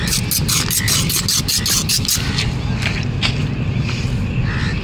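A quick run of about a dozen short scraping strokes, roughly five a second, then two more about a second later, over a low steady rumble.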